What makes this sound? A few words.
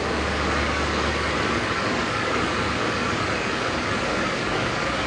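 wind tunnel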